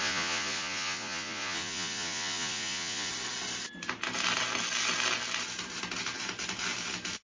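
Electric arc welding on steel: the arc's steady crackling sizzle, broken off for a moment about halfway through and struck again, then cut off abruptly about a second before the end.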